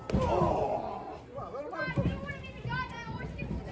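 One sharp impact about a third of a second in, a wrestler's blow landing on his opponent slumped over the ring ropes, followed by shouting from a small crowd, high children's voices among them.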